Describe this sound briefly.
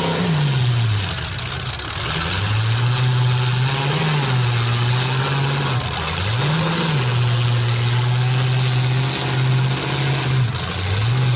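Demolition derby trucks' engines revving loudly, the pitch rising and falling over and over as the drivers accelerate and back off.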